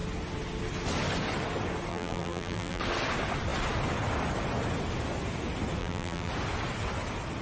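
Stormy sea ambience: a loud, steady rush of wind and surf that swells about a second in and again around three seconds.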